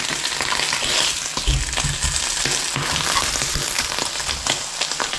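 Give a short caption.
Bacon sizzling in a hot nonstick frying pan, a steady hiss with frequent sharp crackles and clicks.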